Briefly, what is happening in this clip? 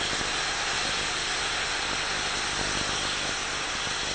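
Steam tank locomotive no. 5374 letting off steam.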